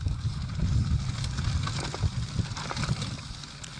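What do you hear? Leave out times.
Mountain bike descending a dusty dirt trail: tyres running over loose dirt and dry leaves, with the bike's chain and frame rattling and clicking over bumps. Wind rumbles on the microphone, swelling and easing with speed.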